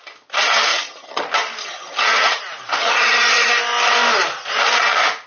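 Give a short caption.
Hand-held stick blender crushing ice cubes in a tall plastic beaker, switched on and off in repeated short bursts.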